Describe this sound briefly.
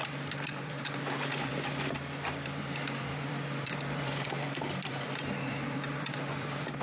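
Irregular metallic clicks and clinks as a clutch drum assembly is turned and worked down over the clutch plates inside a Ford 10R80 automatic transmission case, trying to line up the plate teeth so the drum seats. A steady low hum runs underneath.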